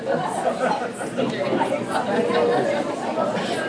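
Many people chatting at once in a large hall, a steady jumble of overlapping voices with no single speaker standing out.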